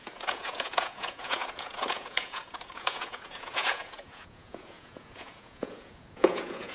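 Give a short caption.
Handling noise of thin plastic drip-watering tubing being pushed onto small plastic connectors, with rustling, scraping and light clicks, and the large PET bottles now and then knocking or crinkling.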